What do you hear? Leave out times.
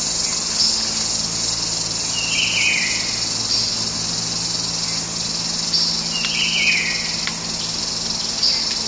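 Steady high-pitched insect chorus.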